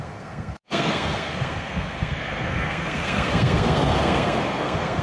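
Sea surf washing on a sand beach, a steady rushing hiss, with wind buffeting the microphone in low gusty rumbles. The sound drops out for an instant about a second in, then comes back louder.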